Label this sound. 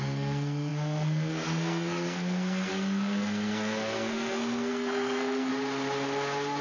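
car engine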